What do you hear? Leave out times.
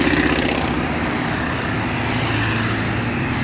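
Motorcycle engines running as a line of motorcycles rides past one after another.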